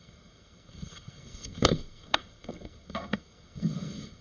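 A few sharp clicks and knocks from a spinning reel and its parts being handled and set down on a desk, the loudest a little before the middle, followed by a softer thump and rustle near the end.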